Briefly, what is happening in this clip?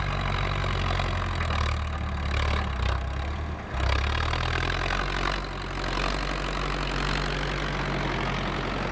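Ford farm tractor's diesel engine running under load while pulling a disc plough through dry soil.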